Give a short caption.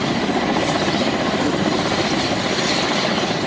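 Helicopter running, a steady dense rotor and engine noise with a rapid flutter and no change in level.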